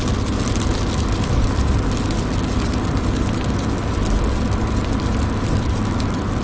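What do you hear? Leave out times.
Car-interior ambience in the rain.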